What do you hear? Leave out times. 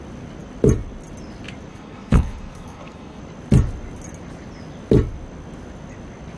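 Long wooden pestle pounding in a tall wooden mortar.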